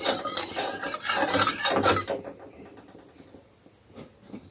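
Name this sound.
spatula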